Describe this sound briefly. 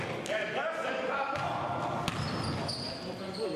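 Basketball bouncing on a gym floor during play, with players' indistinct shouts and calls ringing through a large hall.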